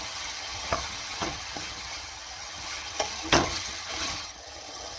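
Milky mushroom pieces sizzling in hot oil in a metal kadai on medium flame, with a spatula stirring and clicking against the pan several times; the loudest click comes about three and a half seconds in.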